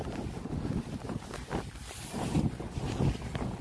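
Wind buffeting the microphone on a wet, windy day: a low, uneven rumble that rises and falls in gusts.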